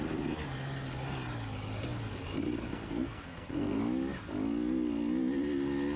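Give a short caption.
KTM off-road dirt bike engine under hard riding, revving up and dropping back over and over as the throttle is opened and closed and the gears change.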